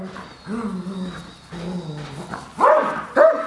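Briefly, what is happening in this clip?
Large German Shepherd-type guard dog on a leash barking aggressively at a stranger, loud short barks in quick clusters of two to four with brief pauses between them.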